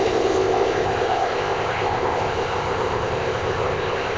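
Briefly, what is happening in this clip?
Reversing alarm beeping at an even rate over a combine harvester's running engine.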